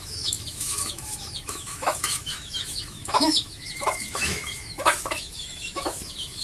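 A domestic hen clucking while her chicks peep repeatedly in short, high chirps.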